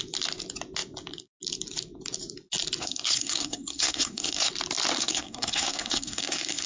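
Foil wrapper of a Panini Recon basketball card pack crinkling and tearing open in the hands: a run of dry crackles and rips, loudest in the middle.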